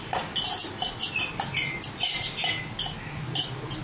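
Metal spoon scraping and clinking against a stainless steel bowl while stirring spice powders: a quick run of short scrapes, several a second.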